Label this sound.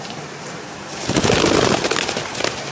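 rustling leaves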